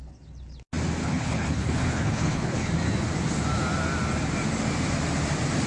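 A boat engine's steady low hum, then, about half a second in, a sudden cut to a much louder mix: the dhow's engine running at cruising speed under the rush of its churning wake and wind on the microphone.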